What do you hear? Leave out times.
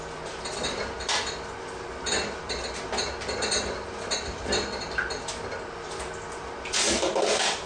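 Dishes being washed by hand in a sink: scattered clinks and clatter of plates and cutlery with some water splashing.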